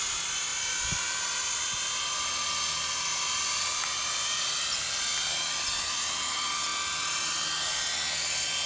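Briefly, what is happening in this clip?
WL912 electric RC micro helicopter flying: a high-pitched whine from its motor and rotors that rises and falls in pitch with the throttle.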